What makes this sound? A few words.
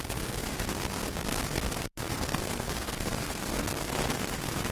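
noise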